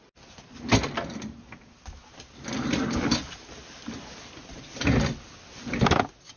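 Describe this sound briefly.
Electric sewing machine stitching in four short stop-start bursts.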